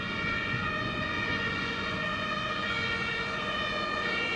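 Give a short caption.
Two-tone sirens of a Mercedes-Benz Antos fire engine and a Mercedes-Benz Vito fire-brigade van on an emergency run, several horns alternating high and low notes and overlapping. Road and engine noise runs beneath.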